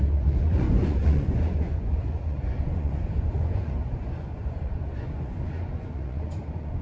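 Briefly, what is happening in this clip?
Toronto Rocket subway train running between stations, heard from inside the car.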